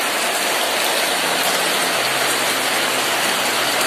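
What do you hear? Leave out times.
Steady rain falling on a flooded, muddy yard and puddles.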